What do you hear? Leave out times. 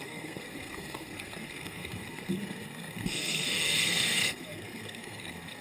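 Scuba diver breathing through a regulator, heard underwater: hissing inhalations and rushing, gurgling bursts of exhaled bubbles a few times, with a few sharp clicks in between.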